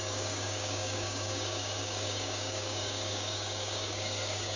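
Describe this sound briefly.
Mini lathe running under power, its tool cutting a steel workpiece as it turns a Morse 2 taper.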